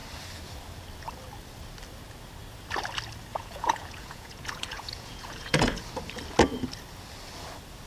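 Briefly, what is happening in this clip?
A hooked fish splashing at the water's surface as it is reeled in to a kayak.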